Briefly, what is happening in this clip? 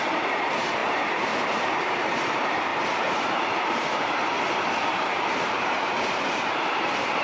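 Intermodal freight train of semi-trailers on pocket wagons passing close at speed: a steady loud rush and rumble of wheels on rail. Repeated clicks come from wheelsets crossing rail joints, under a faint ringing tone.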